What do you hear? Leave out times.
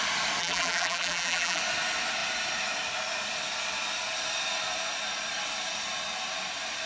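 LNER Class A4 steam locomotive giving off a steady hiss of steam.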